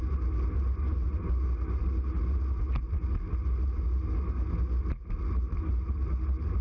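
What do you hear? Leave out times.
Wind rushing over the microphone of a camera mounted on a moving bicycle, a loud, steady rumble with a few brief dips.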